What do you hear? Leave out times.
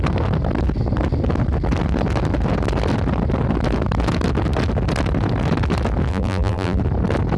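Wind rumbling steadily on the microphone over small sea waves washing and breaking against shoreline boulders.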